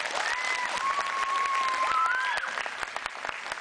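Audience applauding in a large hall, with one long high steady tone over the clapping from about half a second in, lasting about two seconds and rising slightly before it stops.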